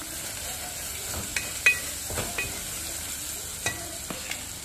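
Onions, garlic and ground spices frying in oil in an aluminium pot, stirred with a wooden spatula: a steady sizzle with several sharp knocks from the spatula striking the pot, a few ringing briefly.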